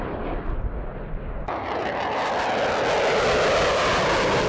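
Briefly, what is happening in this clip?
Loud jet engine noise from military fighter jets in a run of separate clips.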